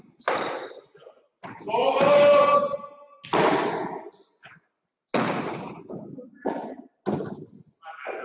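Jai alai pelota in a rally: a string of sharp, echoing impacts, about eight in all, as the hard ball strikes the fronton's front wall and floor and is caught and hurled from the wicker cesta.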